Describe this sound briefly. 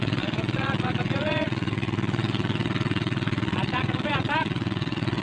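Engine of a motorized bamboo-outrigger boat running steadily.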